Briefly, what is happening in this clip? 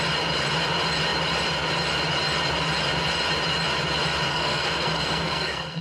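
Harrison 12-inch swing lathe turning a steam-locomotive cylinder casting while a boring bar cuts the bore: a steady mechanical running noise with a high ringing tone over the machine's hum. The cut is not yet down to solid metal all round.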